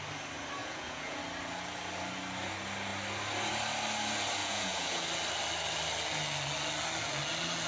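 Diesel pulling tractor's engine running at the start line, then revving up about three and a half seconds in and getting louder and rougher as it starts dragging the weight sled down the track under full load, pouring black smoke.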